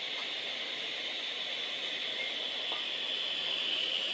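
Makita LS1040 10-inch miter saw running at speed, a steady hissing whirr from the motor and spinning blade, a little louder near the end as the blade is brought down onto the aluminium.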